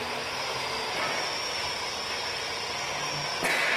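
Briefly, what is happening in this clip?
Metal-cutting band saw running.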